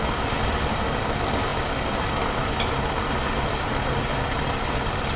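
Water heating in a stainless steel saucepan, a steady low rumble and hiss as small bubbles form on the pan's bottom while it comes to the boil.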